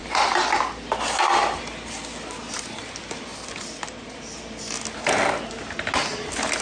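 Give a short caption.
Hard plastic parts of a cordless stick vacuum and its accessories knocking, clicking and rustling as they are handled.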